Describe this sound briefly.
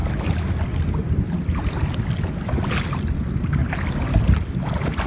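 Wind rumbling steadily on the microphone over open water, with a few brief splashes as a long paddle is pushed into the shallows to move a small homemade pontoon boat.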